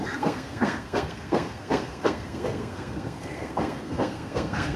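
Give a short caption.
Sri Lanka Railways Class S9 diesel multiple unit's coaches passing directly beneath, their wheels clacking over the rail joints in quick uneven groups over a steady rushing hiss of the running train.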